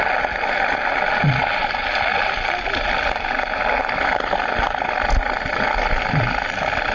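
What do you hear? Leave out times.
Steady, muffled underwater noise picked up by a submerged action camera, with scattered light clicks and a couple of brief low glides.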